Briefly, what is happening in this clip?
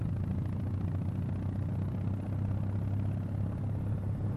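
Kawasaki W800's air-cooled parallel-twin engine running steadily at cruising speed, with wind rushing over the microphone.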